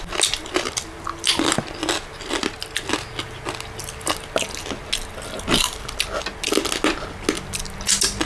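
Crunching and chewing of crispy fried pork crackling (chicharon bagnet), a stream of irregular crisp crackles with a few sharper crunches.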